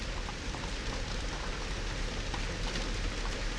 15:01 Berlin Bürknerstr., backyard window - Hinterhof / backyard ambience